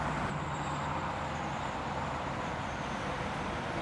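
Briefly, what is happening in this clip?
Heavy diesel bus engines running and pulling away in street traffic, the engine note stepping up and down through the gears.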